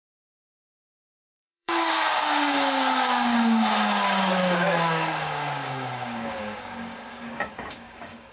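Router with a 3/8-inch flush trim bit, mounted in a router table, winding down after being switched off: a falling whine that starts suddenly about two seconds in and fades over about five seconds, with a light knock or two near the end.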